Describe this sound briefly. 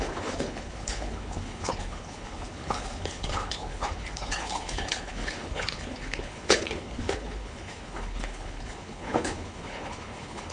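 German Shepherd–Chow Chow mix dog eating raw meat from a glass bowl: irregular chewing with scattered clicks and clinks of the bowl.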